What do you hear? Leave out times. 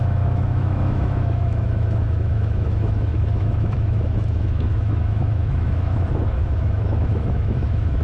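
Polaris General XP 4 side-by-side's engine running steadily as it drives along a dirt trail, with scattered light rattles and knocks.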